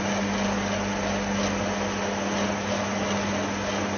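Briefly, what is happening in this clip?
Chester DB10 bench lathe running steadily with its chuck spinning a brass bar: a constant motor hum and whirr at an unchanging speed.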